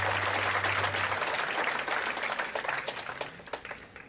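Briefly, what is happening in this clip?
Audience applauding.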